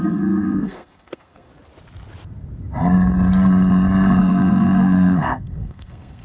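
Cow bellowing twice in a deep, steady-pitched growl. The first call ends about half a second in. A low rumble builds before the second, louder call, which runs for over two seconds from about two and a half seconds in. It is a cow with a hormone disorder that makes her act like a bull, growling to guard her herd.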